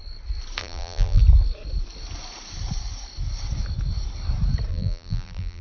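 Insects chirping: a fast, even pulsing chirp that stops about half a second in, with a steadier high buzz carrying on. Irregular low rumbles sound under it, loudest about one and a half seconds in.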